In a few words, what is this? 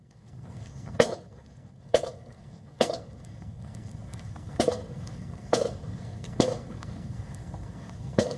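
percussive beat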